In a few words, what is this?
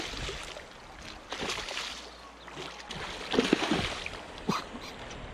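fish splashing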